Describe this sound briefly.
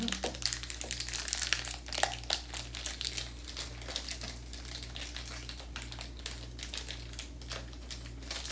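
Plastic packaging crinkling and rustling in irregular bursts as small kit parts are handled and a packet is picked at with the fingers.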